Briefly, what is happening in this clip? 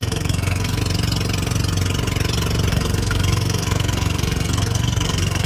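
Outrigger boat's engine running steadily under way, with wind and water rushing past the hull.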